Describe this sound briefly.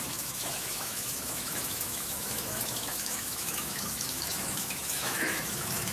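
Small bubbler fountain in an ornamental pond, splashing and trickling steadily, with a steady low rumble underneath.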